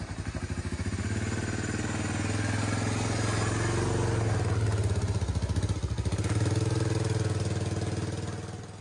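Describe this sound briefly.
Honda ATC250ES Big Red three-wheeler's single-cylinder engine running just after a choked start, ridden slowly past at low revs.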